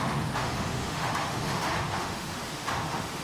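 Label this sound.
thunder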